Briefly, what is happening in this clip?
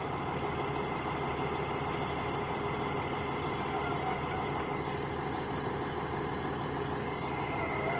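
Diesel engine of a Freightliner heavy wrecker idling steadily.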